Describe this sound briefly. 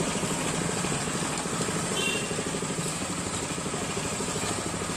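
Motor-driven sugarcane juice press running steadily, its spinning flywheel, belt and steel rollers crushing cane stalks.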